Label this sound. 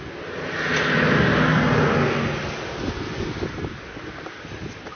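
splitting maul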